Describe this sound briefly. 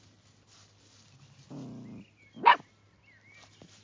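Puppies at play: a short low growl.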